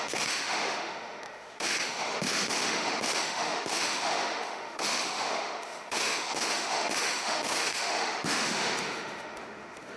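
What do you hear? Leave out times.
Gunfire on an outdoor range.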